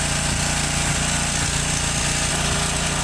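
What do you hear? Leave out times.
Small single-cylinder petrol engine of a vertical log splitter running steadily, driving the splitter's hydraulic pump.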